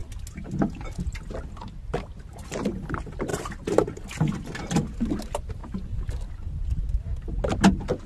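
Water lapping against a small fishing boat, with scattered short knocks and clicks of gear being handled on board.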